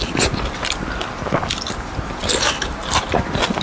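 Close-miked eating sounds: a person chewing and biting food eaten by hand, with irregular crisp clicks and crackles of the mouth and food.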